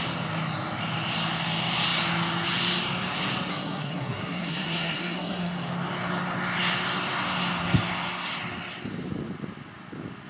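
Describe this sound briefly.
A Claas Jaguar 870 self-propelled forage harvester and the tractor hauling its trailer alongside, working a field of grass silage: a steady diesel engine drone under a rushing hiss that swells and eases several times.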